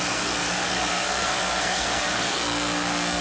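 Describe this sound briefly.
Two Makita cordless impact drivers, an 18-volt and a 40-volt XGT, run together at their highest speed setting, driving long Torx screws into a timber beam. The sound is a loud, steady hammering clatter.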